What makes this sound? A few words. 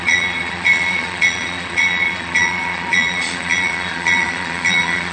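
locomotive bell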